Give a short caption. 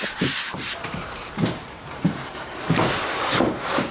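Hand sanding along a laminated curved wooden skirting board.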